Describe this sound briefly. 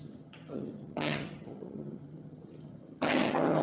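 Snooker balls clicking sharply.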